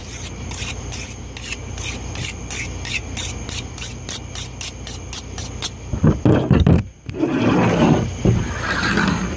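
Knife blade being sharpened on a handheld whetstone: quick, even rasping strokes, about three a second. About halfway in the strokes stop, and a few loud knocks follow, then a couple of seconds of rustling handling noise and a sharp click.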